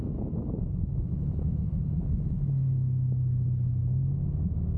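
Yamaha NMAX scooter's single-cylinder engine running while riding, with the rumble of wind and road under it; a steady engine tone holds for about two seconds in the middle.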